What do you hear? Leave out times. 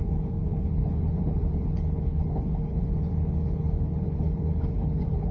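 Cabin sound of an Airbus A340-600's four Rolls-Royce Trent 500 engines while taxiing: a steady low rumble with a steady whine, and a few faint clicks.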